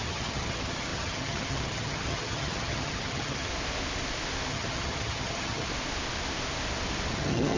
thunder noise 004
single thunder burst with light rain
weather, outdoor, nature